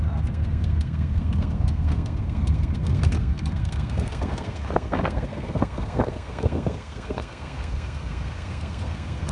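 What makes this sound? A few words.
vehicle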